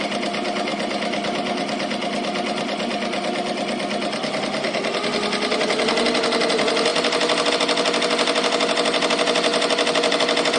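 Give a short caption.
Ricoma multi-needle embroidery machine stitching at speed: a fast, steady clatter of the needles with a running motor tone that shifts pitch a few times as the stitching speed changes.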